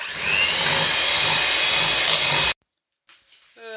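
Electric hand mixer running, its beaters whisking egg yolks, sugar and flour in a stainless steel pot; it starts up just after the beginning, runs steadily, and cuts off suddenly a little under three seconds in.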